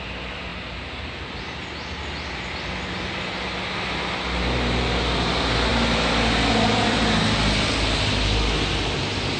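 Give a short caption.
Road traffic passing on an adjacent street, a steady wash of car noise.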